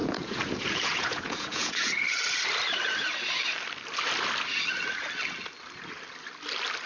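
Small river waves lapping onto a sandy shore, washing in and drawing back every two or three seconds. A few short clicks near the start.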